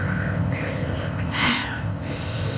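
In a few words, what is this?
breathing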